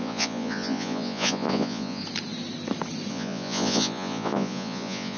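Drumstick (moringa) leaves being stripped from their stalks by hand: scattered short rustles and clicks of leaves and thin stems, with a longer rustle about four seconds in.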